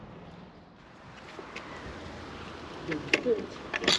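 Steady outdoor background noise that grows a little about a second in, with a short faint voice and a click about three seconds in.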